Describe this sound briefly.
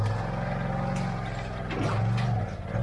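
Polaris RZR Turbo S side-by-side engine idling.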